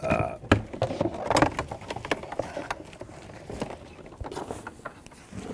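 Rummaging through a bag: an irregular string of clicks, knocks and rustles as objects are handled and shifted about.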